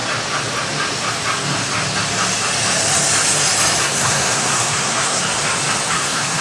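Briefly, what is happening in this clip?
Several model railway trains running at once: a steady hum of locomotive motors and a fast rhythmic clicking of wheels on the track.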